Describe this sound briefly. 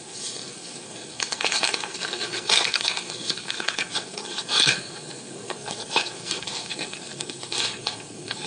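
Cardboard and plastic toy packaging being handled and torn open: irregular crinkling, tearing and scraping.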